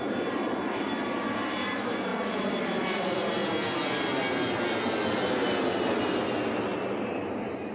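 Twin-engine jet airliner climbing overhead, its engines running loud and steady with a whine that slides down in pitch as it passes over. The sound fades near the end.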